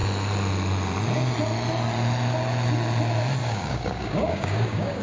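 Ford pulling tractor's diesel engine running flat out under load, dragging the weight sled, with black smoke from the stack. A little over three and a half seconds in, the engine note drops and falls away as the pull comes to a stop.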